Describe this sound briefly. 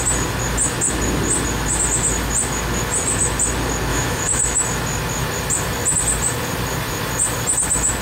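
Insects chirping: very high, short chirps in quick irregular clusters over a steady high-pitched drone.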